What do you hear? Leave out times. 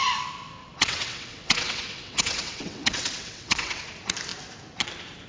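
Two long, forceful hissing exhalations of Sanchin kata breathing.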